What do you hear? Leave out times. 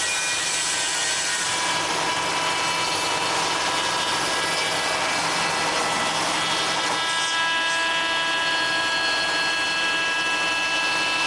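Five-axis CNC router's spindle whining at high speed as its bit carves a wooden workpiece: a steady cutting hiss under several held tones, whose mix shifts a few times as the tool moves along its path.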